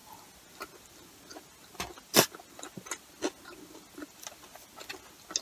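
Close-up chewing and wet mouth smacks as a person eats soft, cheese-covered curly fries, with scattered small clicks. The loudest click comes about two seconds in.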